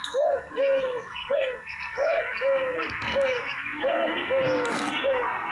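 A dove cooing: a quick series of short, soft notes, each rising then falling, about two to three a second, that stop a little before the end. A faint steady hiss runs underneath.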